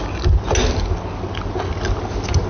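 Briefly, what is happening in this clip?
A person eating close to the microphone: chewing.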